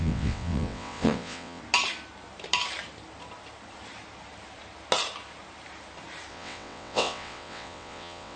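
A metal spoon stirring and scraping thick sambal and meat in a metal wok. It clinks sharply against the wok about five times, the first about a second in.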